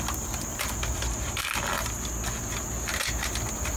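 Dried luffa gourd skin being peeled off by hand, giving three short, dry crackles about a second apart, the loudest near the middle.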